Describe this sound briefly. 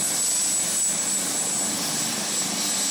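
Ambulance helicopter running on the ground with its rotors turning.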